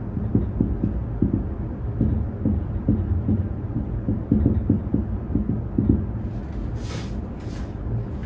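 Whiteboard marker writing on a whiteboard: a run of quick, soft taps and strokes as figures are written, with a brief hissing sound about three-quarters of the way through.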